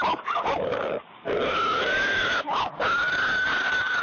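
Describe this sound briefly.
Hog-hunting cur dogs barking and yelping.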